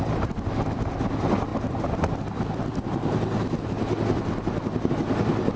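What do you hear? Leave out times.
Search-and-rescue helicopter hovering low overhead, its rotor running steadily, with rotor wash buffeting the microphone.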